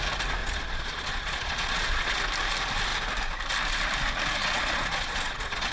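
Dirt bike rolling across a bamboo bridge: the loose bamboo slats clatter and rattle steadily under the tyres, with the engine running underneath.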